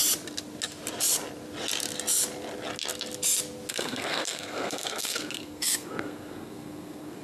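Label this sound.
spray paint can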